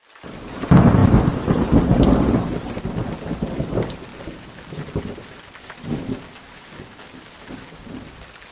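Thunderstorm: thunder breaks in just before half a second in, loudest over the next two seconds, then rolls on in weaker rumbles and fades, with rain falling beneath it.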